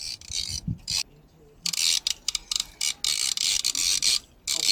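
Fishing reel cranked fast against a hooked fish, its gears whirring and clicking in short spells with brief pauses between them.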